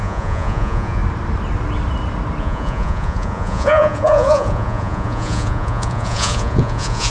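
A dog gives two short, high yelps about three and a half seconds in, over a steady low rumble, with a single sharp knock near the end.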